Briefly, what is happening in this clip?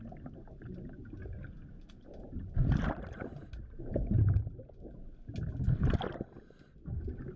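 Scuba diver breathing through a regulator underwater.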